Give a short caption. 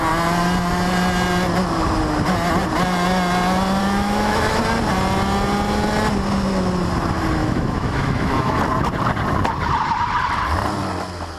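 Race car engine heard onboard over heavy wind noise, revving up through the gears with the pitch climbing and dropping back at each upshift.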